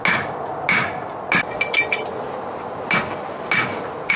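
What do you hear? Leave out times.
Hand hammer striking a red-hot railroad spike on an anvil.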